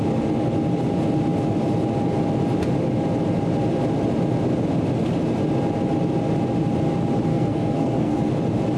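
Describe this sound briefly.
Cabin noise inside a Boeing 777-300ER climbing out after takeoff: a steady, loud drone of its GE90 engines and airflow, with a steady high whine running through it.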